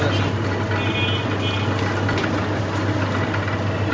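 An engine running steadily with a low, even hum, amid busy street noise.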